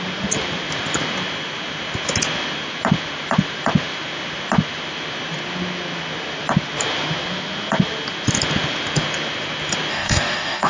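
Computer keyboard and mouse clicking: irregular, sharp single clicks and short runs of key presses as a name is typed into a form and buttons are clicked.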